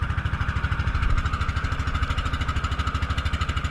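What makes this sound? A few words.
boat engine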